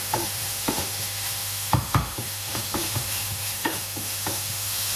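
Chopped vegetables frying in oil in a stainless steel pan, with a steady sizzle. A wooden spoon stirs them, knocking and scraping against the pan a dozen or so times at an uneven pace, hardest about two seconds in.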